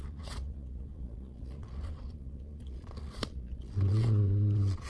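Trading cards handled and slid one by one off a stack in the hands, with light card-stock scrapes and snaps. A short, steady low hum of a man's voice, an 'mm', comes about four seconds in and is the loudest sound.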